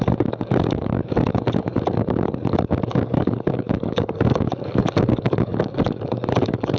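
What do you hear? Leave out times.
Mountain bike rattling and crunching down a loose, rocky trail at speed, with a constant rush of wind on the action camera's microphone and a dense run of small knocks and clatters as the bike jolts over stones.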